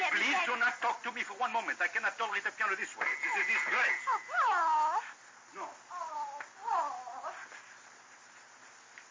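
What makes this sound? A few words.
voices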